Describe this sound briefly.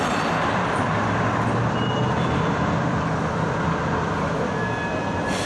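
Freight train of covered hoppers and boxcars rolling past, its steel wheels squealing on the rails in thin high whines that come and go over a steady rumble.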